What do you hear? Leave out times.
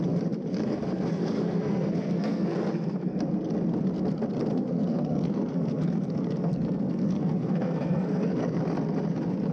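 Gravity luge cart rolling fast down a concrete track: a steady rumble from its wheels on the concrete, with scattered clicks and knocks.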